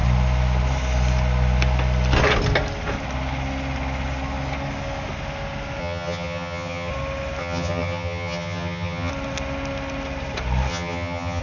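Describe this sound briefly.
Mini excavator's diesel engine running under hydraulic load with a steady whine as the ripper tooth tears at a small stump.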